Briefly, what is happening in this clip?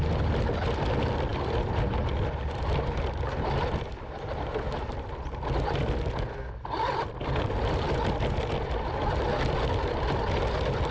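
Radio-controlled car driving over a dirt track, heard from a camera mounted on the car: its motor and drivetrain whine over the rumble of the tyres on the ground, surging and easing several times.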